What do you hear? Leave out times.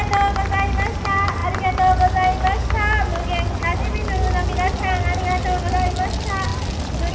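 High-pitched voices calling out over a steady low engine hum.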